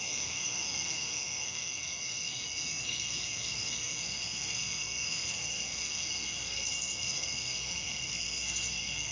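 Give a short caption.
Night insect chorus of crickets and katydids: steady layered high trilling.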